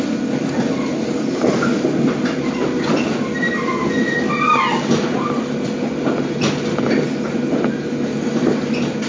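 JR 115 series electric train running, heard from inside the passenger car: a steady rumble of wheels on the rails, with a few sharp clicks from rail joints.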